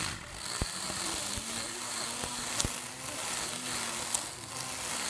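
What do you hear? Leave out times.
Small electric grass trimmer cutting thick grass: the motor whines.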